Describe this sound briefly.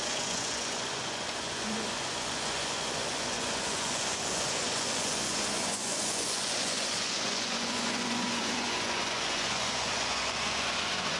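Street traffic noise with a double-decker bus's diesel engine running.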